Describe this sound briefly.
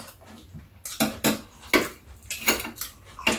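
Irregular clicks and taps of metal chopsticks and tableware on a metal plate as grilled fish is picked apart and eaten.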